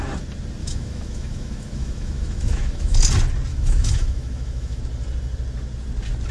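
Inside the cab of a motorhome driving slowly: a steady low engine and road rumble, with a brief louder surge of noise about three seconds in.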